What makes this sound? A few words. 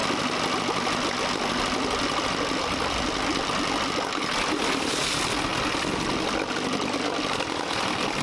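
outboard motor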